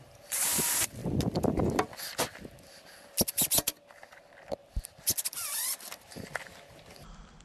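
Cordless drill piloting screw holes through a steel butt hinge into the door edge in two short bursts near the start, then a cordless impact driver driving the hinge screws in short bursts, with sharp clicks of tools and screws being handled and a rising motor whine about five and a half seconds in.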